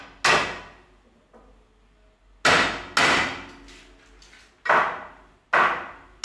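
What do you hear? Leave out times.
Hammer blows struck in quick runs, each with a short ringing decay: five rapid strikes, two pairs.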